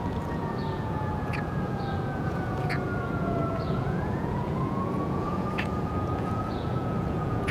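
A siren wailing, its pitch falling slowly for about four seconds and then rising again, over steady background noise. Four short, sharp clicks are heard along with it.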